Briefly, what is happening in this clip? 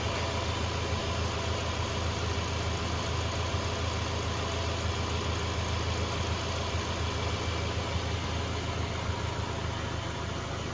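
2009 Subaru Forester's 2.5-litre flat-four engine idling steadily.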